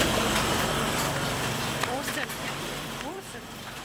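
Siemens ADVIA 2400 clinical chemistry analyser running: a steady low mechanical hum that slowly fades out.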